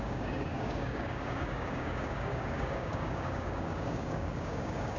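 Indoor artificial rainstorm: a steady shower of water drops pattering into a shallow pool, with a deep rumble underneath.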